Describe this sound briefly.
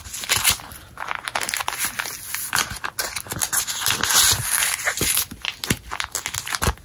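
Sticker sheets and their packaging being handled: irregular bursts of paper and plastic crinkling and rustling, with scattered light clicks and taps.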